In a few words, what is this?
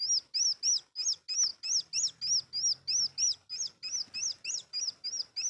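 bird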